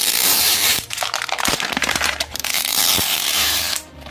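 Printed wrapper being peeled and torn off a Mini Brands Books capsule ball: a continuous tearing hiss for about the first second, then crinkling and crackling with many sharp clicks as the wrap comes away.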